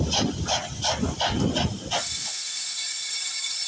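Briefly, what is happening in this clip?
A steam train running.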